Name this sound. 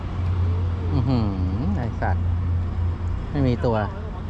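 road traffic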